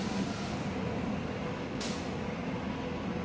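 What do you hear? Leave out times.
WAP7 electric locomotive and the coaches behind it rolling past along a station platform.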